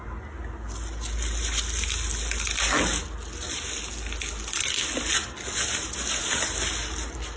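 Plastic bubble-wrap packaging crinkling and rustling as magazines are handled and slid apart in a cardboard box. It starts a little under a second in, with a few sharper crackles around the middle.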